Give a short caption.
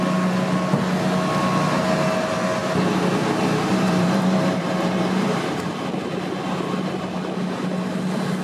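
Steady drone of running flight-line machinery, with several steady hums of different pitches; the mix of hums changes abruptly a few times.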